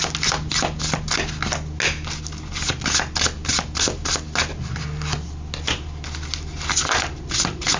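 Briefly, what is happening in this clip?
A deck of oracle cards being shuffled by hand: a run of irregular soft card flicks and snaps.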